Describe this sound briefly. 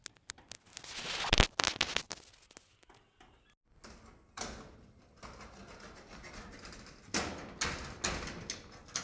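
Corrugated metal roofing sheets being handled: repeated knocks and bangs with scraping and rattling as the thin sheets are lifted, slid and laid in place.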